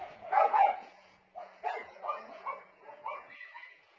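Dogs barking: two louder barks close together about half a second in, then a string of shorter barks roughly two a second.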